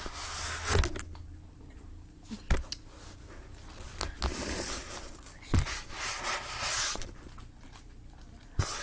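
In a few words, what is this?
handling noise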